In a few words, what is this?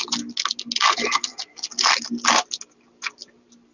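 handling noise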